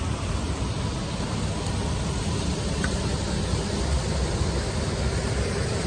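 Steady outdoor rushing noise with a heavy low rumble and no distinct events.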